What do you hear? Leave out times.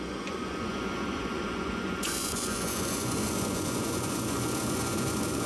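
Gas furnace package unit starting a heating cycle.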